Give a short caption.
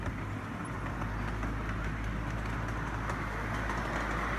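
Ride-on miniature railway train running along its track: a steady rumble and rattle of the carriages, with scattered faint clicks from the wheels on the rails.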